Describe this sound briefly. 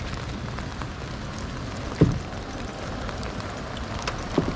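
Steady rain falling on the lake, with fine scattered drop ticks.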